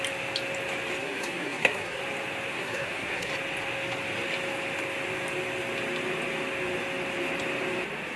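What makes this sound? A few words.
deep frying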